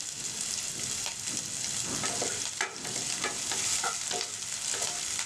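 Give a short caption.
Chopped garlic, ginger and green chillies sizzling in hot oil in a nonstick frying pan, with a steady hiss. A wooden spatula stirs them, scraping and tapping against the pan in short irregular clicks.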